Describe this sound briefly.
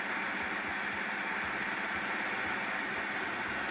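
Electric food processor running steadily as it chops portobello mushroom caps.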